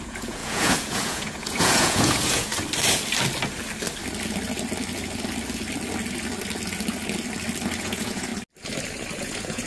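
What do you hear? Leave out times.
Steady trickle of water running into a pond.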